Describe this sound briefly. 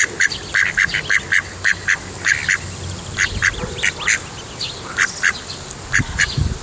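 Mallards calling.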